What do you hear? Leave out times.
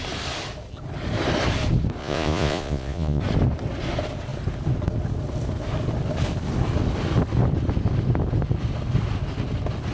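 Wind buffeting the microphone during a fast run down a ski slope.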